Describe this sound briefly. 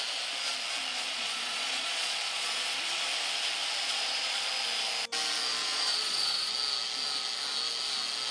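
Corded DeWalt die grinder running at speed against the steel of a mower deck, grinding around stress cracks down to bare metal ahead of welding.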